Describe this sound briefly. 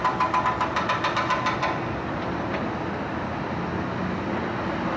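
Hydraulic breaker on a Caterpillar 420E backhoe loader pounding rapidly on street pavement.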